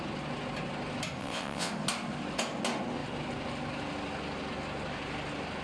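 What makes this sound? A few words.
metal tapping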